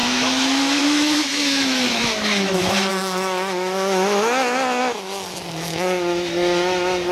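A small hatchback slalom racing car's engine running hard through the course, its pitch holding high, then dropping and climbing again as the driver lifts off and accelerates between the bends. Its tyres squeal on the asphalt.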